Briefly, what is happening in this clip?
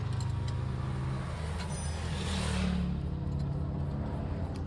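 Mitsubishi Fuso truck's diesel engine running, its pitch shifting slightly up and down.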